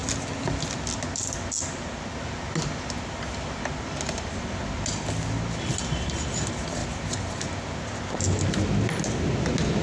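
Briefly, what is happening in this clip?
Small metal and plastic clicks and taps as an electric fan motor is taken apart with a screwdriver, coming irregularly throughout.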